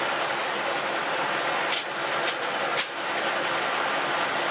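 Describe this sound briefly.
Cincinnati No. 2 milling machine running under power feed: a steady mechanical whirr of its motors and feed gearing.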